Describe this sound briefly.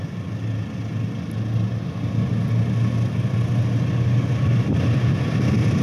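CC 206 diesel-electric locomotive approaching and passing with its passenger coaches, growing steadily louder.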